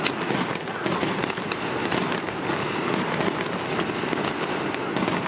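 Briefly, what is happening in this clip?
Fireworks display: aerial shells bursting one after another in a continuous barrage, with many sharp cracks and crackling throughout.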